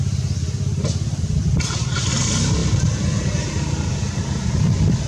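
Steady low rumble of a running engine, with a single sharp click about one and a half seconds in.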